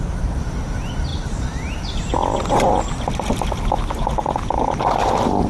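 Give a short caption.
A hooked bass thrashing and leaping at the surface.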